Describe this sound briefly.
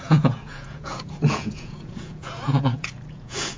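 People eating soup with spoons: several short breathy noises and a few brief hummed voice sounds between mouthfuls.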